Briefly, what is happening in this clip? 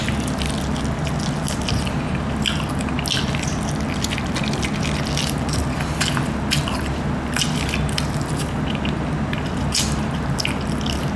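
Close-up eating sounds: a person chewing and biting food with wet mouth noises and scattered sharp clicks and crunches, over a steady low hum.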